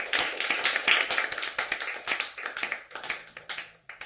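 Small audience applauding, the clapping thinning out and dying away near the end.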